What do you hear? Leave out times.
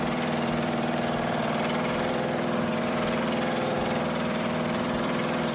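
Outrigger boat's engine running steadily at cruising speed.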